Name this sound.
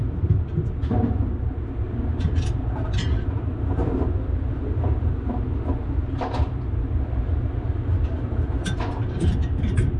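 gear puller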